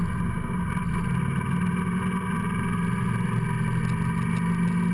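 Motorcycle engine running at a steady cruise, heard from a camera mounted on the bike behind its windshield.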